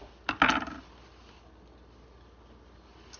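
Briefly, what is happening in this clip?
Kitchen knife and chopped vegetables knocking on a wooden cutting board.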